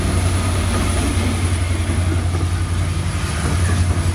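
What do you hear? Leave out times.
Freight cars rolling past at close range: a steady low rumble with the wheels clacking over rail joints.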